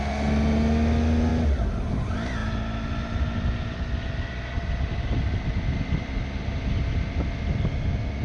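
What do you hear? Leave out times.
Triumph motorcycle under way.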